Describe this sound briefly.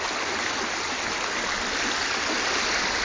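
Fast-flowing floodwater rushing and churning in a steady, continuous flow.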